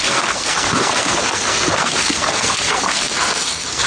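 Splashing steps of a person wading through shallow river water, irregular and sharp, with a few short vocal sounds in between.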